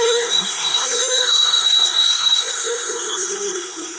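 Trim-router spindle of a homemade CNC router whining at a steady high pitch as it cuts into an MDF panel. About two and a half seconds in, the pitch falls steadily and the sound fades as the motor winds down.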